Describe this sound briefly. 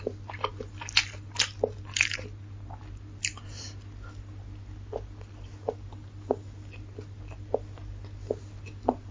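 A person chewing steamed momos close to the microphone.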